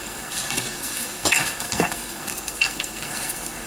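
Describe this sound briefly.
Scattered light taps and clicks of hands handling small parts on a silicone repair mat: a phone's back cover being set down and tubes of glue picked up and uncapped.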